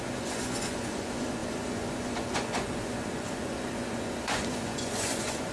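Light knocks and clinks of metal bowls and a metal dish against a stainless steel counter while courgette slices are dredged in flour, two small clicks near the middle and one sharp knock about four and a half seconds in. A steady mechanical hum runs underneath.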